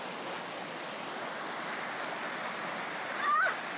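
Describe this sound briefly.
Steady rush of a rocky mountain stream flowing over boulders.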